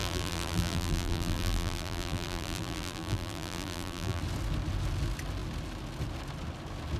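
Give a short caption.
Rain and the hiss of tyres on a wet road, heard from inside a moving car over the steady low hum and rumble of its engine and the road.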